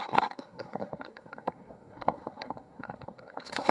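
Footsteps on dry, stony dirt and brush, irregular and fairly soft. They open with the last few rapid shots of an electric airsoft pistol and end with a louder clatter.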